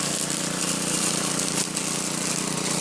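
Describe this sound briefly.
Walk-behind gasoline lawn mower engine running steadily while cutting grass. It grows louder as the mower comes close.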